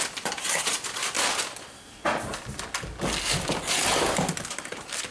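Brown kraft packing paper crumpling and rustling in irregular bursts as it is pulled out of a cardboard shipping box.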